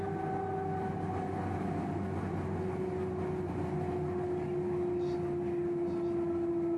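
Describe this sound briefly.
c2c Class 357 electric multiple unit running, heard from on board as a steady rumble.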